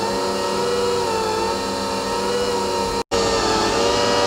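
Philips electric pasta maker running: a steady motor hum whose pitch wavers slightly as the paddle kneads the dough and pushes it out through the lasagna die. There is a momentary break in the sound a little over three seconds in.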